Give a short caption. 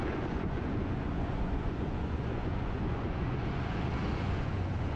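Busy city street traffic: a steady, heavy rumble of engines and road noise, with several vehicles passing close at intervals.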